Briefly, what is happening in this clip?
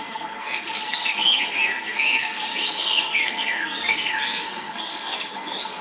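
Small songbirds calling: a dense, overlapping run of short, falling chirps throughout, over a steady faint hum.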